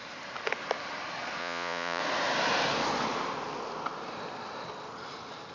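A car passing by on the road: its tyre and engine noise swells to a peak about three seconds in and then fades away. A few short clicks come just before it, about a second in.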